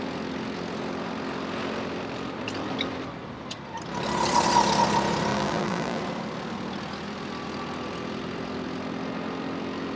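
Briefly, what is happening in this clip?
Rental go-kart running under race load: a steady drone with a whine that rises and falls.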